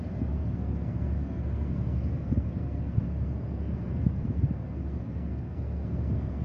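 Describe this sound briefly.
Excursion boat's engine running steadily as the boat cruises downriver, a continuous low hum with a haze of water and air noise over it.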